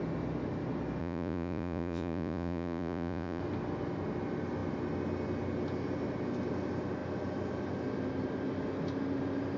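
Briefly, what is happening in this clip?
JR Shikoku 2700 series diesel limited express heard from inside the passenger cabin as it pulls away and gathers speed. Its engines and running gear make a steady drone, with engine tones that shift and rise as it accelerates. A few light clicks come in the later part.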